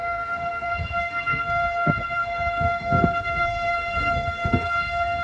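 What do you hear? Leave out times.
Rooftop outdoor warning siren sounding a tornado/air-raid test as one steady, unwavering tone at constant pitch.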